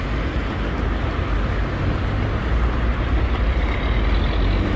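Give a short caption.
Street traffic: a steady rumble of vehicles on the road beside the sidewalk.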